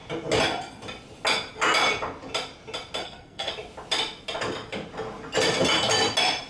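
Dishes being loaded into a dishwasher's lower rack: plates and bowls clinking against each other and the rack in a quick run of clinks and knocks, loudest near the end, stopping about a second before the end.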